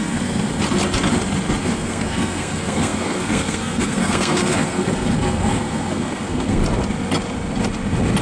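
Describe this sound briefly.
2004 IHI 45NX mini-excavator running as its boom, arm and bucket are worked.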